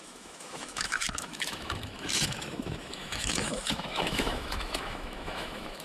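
Footsteps and branches rustling, brushing and snapping as someone pushes through dense conifer brush down a slope, with sharper cracks around two and three and a half seconds in.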